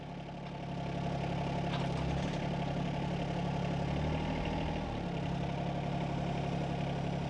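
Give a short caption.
Compact tractor's diesel engine running under load as it carries a grapple full of logs, its pitch shifting a little several times.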